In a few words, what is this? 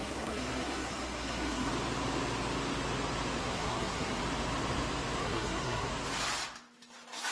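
truck engine, sanding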